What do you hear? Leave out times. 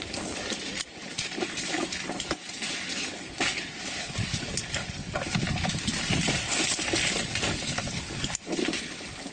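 Grape picking by hand: vine leaves rustling and occasional sharp snips of secateurs cutting grape bunches, over a shifting low rumble.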